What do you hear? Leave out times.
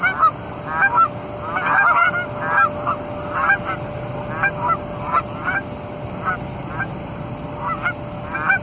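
A flock of Canada geese honking.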